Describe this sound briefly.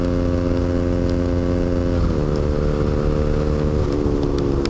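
Bajaj Pulsar NS200's single-cylinder engine running through a full-system Akrapovic exhaust with no dB killer, under way.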